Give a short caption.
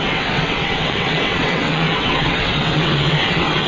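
Electric dog clipper buzzing steadily as it shaves a Shih-tzu's body coat.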